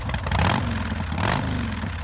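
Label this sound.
motorcycle engine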